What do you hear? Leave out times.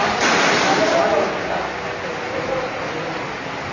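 Fried potato chips sliding and pouring out of a tilted stainless steel dehydrator pan onto a steel tray.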